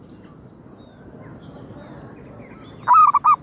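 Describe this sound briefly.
Zebra dove (perkutut) cooing.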